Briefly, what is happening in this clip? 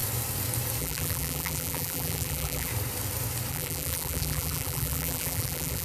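Tilapia fillets sizzling steadily in hot oil in a pan as they are blackened, with a few faint clicks from a handheld metal lime squeezer pressing limes.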